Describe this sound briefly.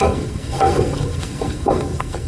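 Light clicks and taps of a Phillips screwdriver and small screws against the metal mounting bracket of a dryer gas burner valve as the screws are fitted and driven in: about six short sharp clicks.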